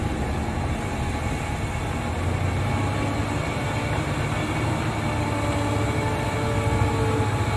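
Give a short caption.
Diesel engine of a heavily loaded Hino FM2P truck pulling slowly around a bend with a steady rumble.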